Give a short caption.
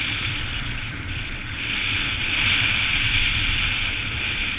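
Skis sliding and carving on packed, groomed snow.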